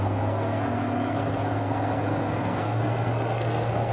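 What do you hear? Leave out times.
Turbocharged drag radial race cars holding high revs at the starting line.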